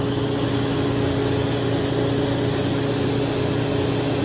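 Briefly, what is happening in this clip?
An engine running steadily at an even pitch, with a constant drone.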